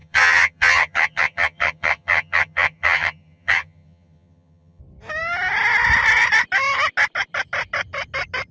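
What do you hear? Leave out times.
Domestic fowl calling.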